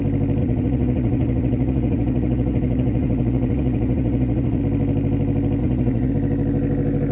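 Turbocharged Toyota GT86's flat-four boxer engine idling steadily through a straight-piped exhaust, a loud, evenly pulsing idle.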